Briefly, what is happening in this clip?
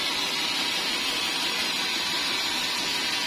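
Sawmill band saw cutting lengthwise through a large pine log: a steady, loud hiss of the blade in the wood over the machine's running.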